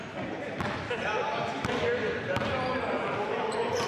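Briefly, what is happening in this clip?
Indoor basketball game: the ball bouncing, sneakers squeaking on the court floor and players calling out, all echoing in a large gym.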